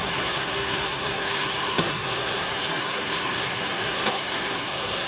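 Bideli 2 kg propane drum coffee roaster running mid-roast before first crack: a steady loud whir of the turning drum, fan and gas burner with the beans tumbling inside, and two faint clicks about two and four seconds in.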